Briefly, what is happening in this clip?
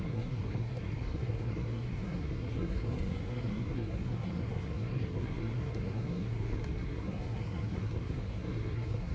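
Steady in-flight cabin noise of a Boeing 777-300ER on approach, heard from a window seat beside the engine: the deep, even rumble of its GE90-115B turbofan and the airflow over the fuselage.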